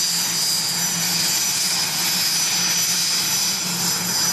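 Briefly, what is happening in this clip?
IAR 330 Puma twin-turbine military helicopter running on the ground with its rotors turning: a steady engine and rotor noise with a high turbine whine, its pitch creeping up slowly as the engines spool up before takeoff.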